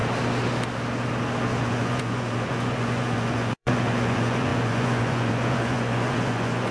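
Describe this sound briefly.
Steady drone of machinery at the bottom of an underground tunnel shaft.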